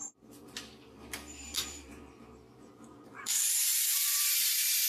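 A few light clicks and knocks from handling the sliding grinder stand, then about three and a half seconds in an angle grinder on the stand switches on suddenly and runs at speed with a loud, steady high-pitched hiss and whine.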